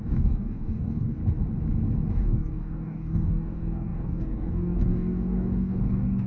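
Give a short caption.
Audi S5 engine through an AWE Tuning aftermarket exhaust while driving.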